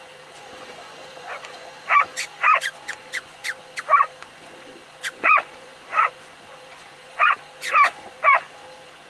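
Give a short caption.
Hunting dog barking at a goose it has run down on the snow.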